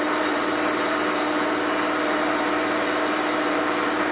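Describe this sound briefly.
Milling machine running with an end mill cutting an angle along the top edge of a metal block: a steady machining noise with a constant hum and a high whine.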